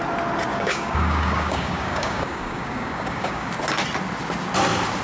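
Scattered light taps and clicks of small wood pieces being handled and pressed into a gap, over a steady background hiss.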